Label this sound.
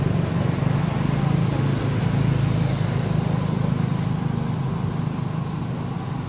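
vehicle engine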